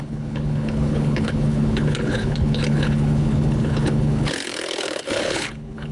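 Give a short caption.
Cordless impact running, its motor humming steadily as it backs out the throttle body's 10 mm bolts.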